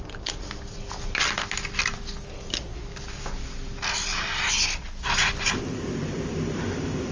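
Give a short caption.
Crayon scribbling on paper in several short, scratchy strokes.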